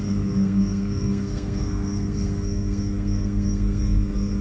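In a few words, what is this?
cricket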